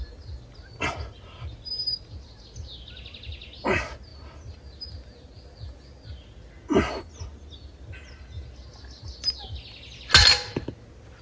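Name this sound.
knocks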